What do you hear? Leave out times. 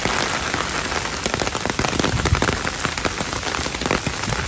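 Heavy rain pouring steadily, with a dense patter of individual drops hitting close by.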